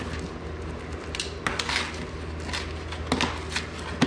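Small cardboard box being cut and pried open by hand with a box cutter: scattered scraping and crinkling of cardboard and tape, with several sharp clicks.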